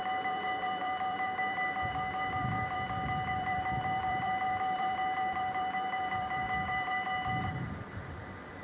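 Dutch level-crossing warning bell ringing in a rapid pulse, a steady high tone with several overtones, while the half-barriers come down. It stops abruptly about seven and a half seconds in, as the barriers close.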